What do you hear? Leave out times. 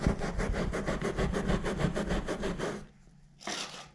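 Stiff plastic scrub brush scrubbing wet carpet pile in fast, even back-and-forth strokes, working a vinegar, salt and water solution into a rust stain.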